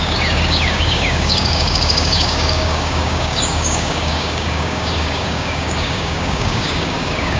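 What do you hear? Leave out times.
Songbirds chirping, many short quick falling notes with a couple of brief buzzy trills, over a steady low background rumble.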